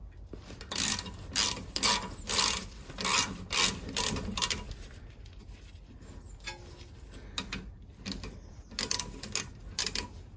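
Socket ratchet clicking in quick bursts as it works a 13 mm brake caliper bolt loose, with a quieter pause in the middle before the clicking starts again.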